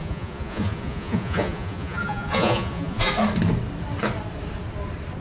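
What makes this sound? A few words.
spatula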